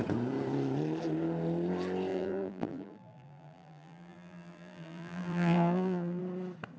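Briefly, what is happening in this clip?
Rally car engines at full effort on a tarmac stage, several cars in turn.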